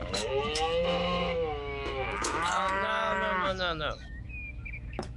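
A cow mooing twice, two long calls one right after the other that each rise and fall in pitch, followed by a few light clicks near the end.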